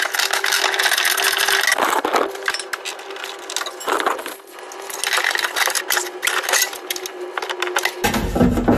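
Scattered clicks, taps and light metallic rattles of hands handling the thin exhaust heat shield and the NOx sensor's wiring plug under the van, over a faint steady hum.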